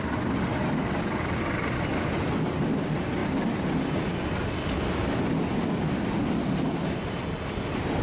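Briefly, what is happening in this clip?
Diesel locomotive's engine running as it approaches hauling a passenger train.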